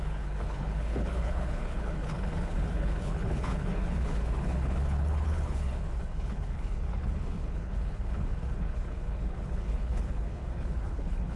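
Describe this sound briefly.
VAZ-2121 Niva's four-cylinder petrol engine running with a steady low rumble.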